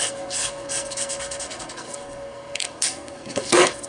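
Paint marker tip rubbing and scratching across watercolour paper in a few short strokes, with a louder sharp click near the end.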